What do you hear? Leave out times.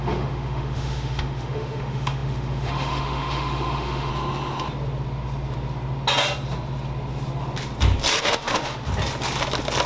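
Kitchen work with metal baking pans and utensils: scattered clinks, knocks and clatters over a steady low machine hum.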